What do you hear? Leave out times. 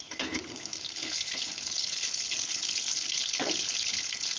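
Potato bites deep-frying in hot oil in a metal pot: a steady crackling sizzle. A spoon stirring them scrapes and knocks against the pot now and then.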